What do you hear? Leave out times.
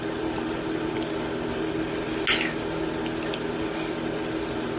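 Eating from a plate with a metal spoon: quiet wet chewing and small spoon-on-plate taps.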